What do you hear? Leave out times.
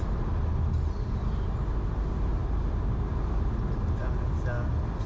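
Steady low road and engine rumble of a car driving along a motorway, heard inside the cabin, with voices talking now and then over it.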